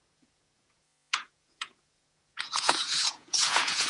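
Two sharp clicks about one and a half seconds in, then rustling, crunching noise from something being handled, stopping briefly and starting again.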